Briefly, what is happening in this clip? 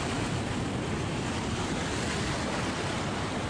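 Small surf breaking and washing over shallow beach water, steady throughout, with wind rumbling on the microphone.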